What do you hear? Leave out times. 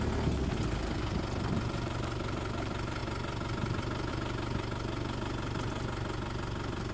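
A vehicle's engine running, heard from inside the cabin.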